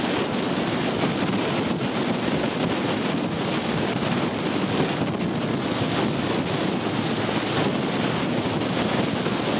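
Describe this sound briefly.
BMW F650GS motorcycle engine running at low speed, a steady hum.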